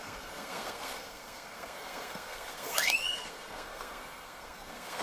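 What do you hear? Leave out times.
Ocean waves washing steadily.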